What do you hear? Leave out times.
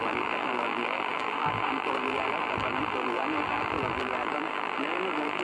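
Tecsun PL-450 portable radio receiving a weak medium-wave AM broadcast on 747 kHz: a voice speaking, plausibly in Hindi, under steady static hiss. The sound is thin and muffled, with nothing above the narrow AM audio band.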